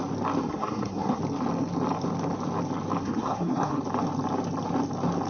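Tabletop wet grinder running steadily with a constant hum, its stone roller churning soaked rice and cooked rice into thick batter in the turning steel drum, partway through grinding.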